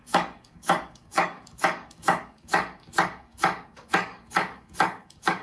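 Kitchen knife chopping on a cutting board at an even pace, about two cuts a second, slicing cucumber into long thin strips.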